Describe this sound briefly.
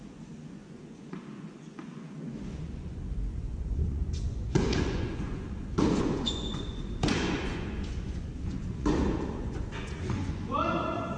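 Tennis ball knocks in a large indoor hall.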